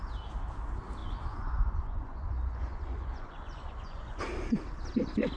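Wind buffeting the microphone as a steady low rumble, with faint bird chirps, and a few short squeaky cries about four and a half seconds in.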